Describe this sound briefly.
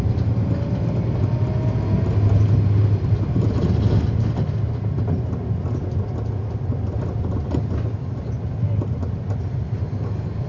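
Cummins ISL9 inline-six diesel of a 2010 NABI 40-SFW transit bus heard from on board while under way: a steady, deep engine drone.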